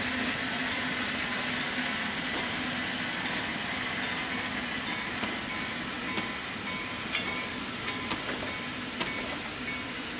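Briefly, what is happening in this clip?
Narrow-gauge steam train running past over a level crossing: a steady hiss of steam and running noise slowly fading as the locomotive pulls away, while the carriage wheels clatter with sharp clicks over the rail joints. The level crossing's bells ring faintly underneath.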